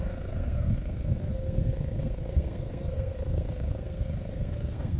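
Wind buffeting the microphone as an irregular low rumble, with a steady faint hum underneath.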